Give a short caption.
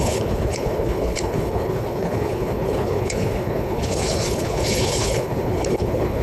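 Steady low rustling and rubbing noise with a handful of short, sharp clicks scattered irregularly through it.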